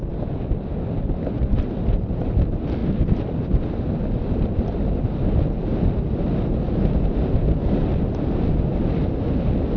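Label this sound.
wind noise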